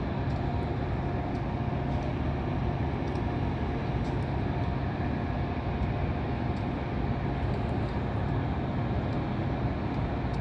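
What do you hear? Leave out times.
Steady low rumble.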